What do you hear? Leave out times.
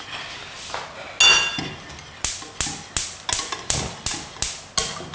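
Wire whisk beating an egg and mashed-banana batter in a bowl.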